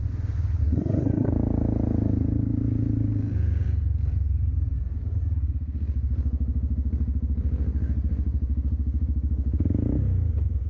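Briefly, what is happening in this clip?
Off-road vehicle engine running at low speed.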